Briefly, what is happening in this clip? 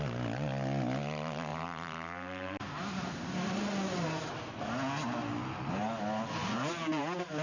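Enduro motorcycle engines revving hard as riders accelerate along the course and pass one after another, the pitch rising and falling with the throttle and gear changes.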